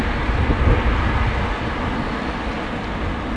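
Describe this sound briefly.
Steady rolling and wind noise from a bicycle riding on an asphalt road, with a fluctuating low rumble.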